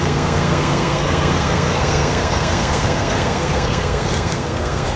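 Tri-Rail diesel commuter train moving away through a grade crossing: a steady low rumble of the locomotive's engine and wheels on the rails that thins slightly as it recedes.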